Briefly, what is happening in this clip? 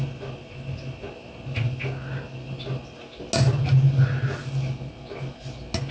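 Light metallic clicks and taps of a torque wrench's bit working the screws of a red-dot mount on a revolver, as the mount screws are tightened to 20–25 inch-pounds.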